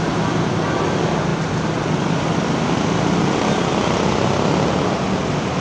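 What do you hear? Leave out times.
City street traffic heard from road level: motorcycles and light vehicles running and passing close by, with tyre noise on the asphalt.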